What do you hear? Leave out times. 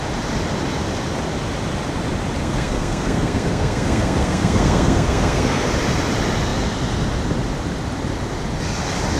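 Ocean surf breaking and washing up the beach, with wind buffeting the microphone.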